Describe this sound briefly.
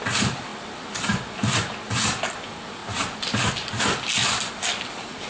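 A person chewing a piece of baked samsa with mouth open, a string of irregular wet lip smacks and chewing clicks.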